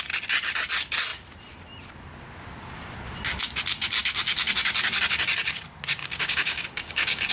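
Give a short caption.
A fine grinding stone is rubbed rapidly back and forth along the edge of a Texas tab stone preform, abrading the edge into a bevel that sets up platforms for pressure flaking.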